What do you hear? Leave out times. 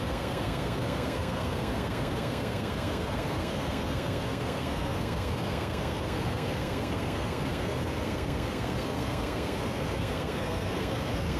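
Waterfall pouring steadily: a constant rushing of falling water.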